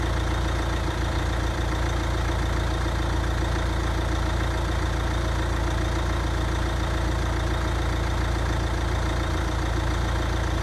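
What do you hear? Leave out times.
Nissan Qashqai J11 engine idling steadily.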